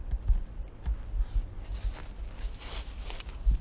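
Rustling and crunching of dry leaf litter underfoot, irregular and uneven, with a louder rustle about three seconds in, over low irregular bumps of handling or wind on the microphone.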